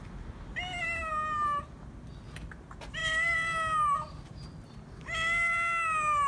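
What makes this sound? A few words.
cat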